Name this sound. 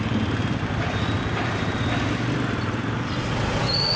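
street traffic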